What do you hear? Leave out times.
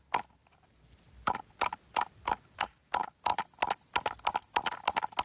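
A cleaver chopping on a wooden chopping board.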